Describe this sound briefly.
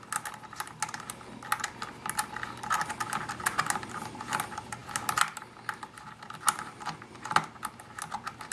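Rapid, irregular small clicks and ticks of a sling-mount screw being spun out by hand from a Hi-Point 995 carbine's polymer stock, the screw threading out of a nut captured inside the stock.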